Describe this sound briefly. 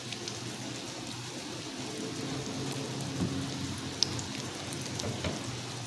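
Shami kebabs and halved burger buns frying in oil in a pan: a steady sizzle with scattered crackles.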